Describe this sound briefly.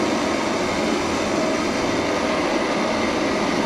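Camping stove burner running under a pot of water and rice being brought to the boil, a loud, constant rushing hiss with no break.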